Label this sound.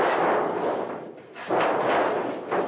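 paper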